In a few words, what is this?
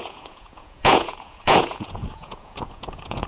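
pistol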